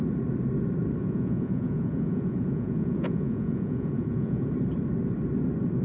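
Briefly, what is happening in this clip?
Airbus A330 in flight heard from inside the passenger cabin.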